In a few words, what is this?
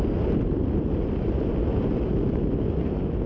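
wind noise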